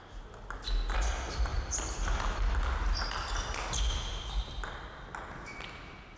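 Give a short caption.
Table tennis ball being struck back and forth, sharp hollow clicks off the rubber bats and the table during rallies.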